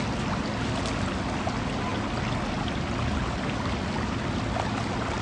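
Shallow creek water running steadily over a rocky riffle.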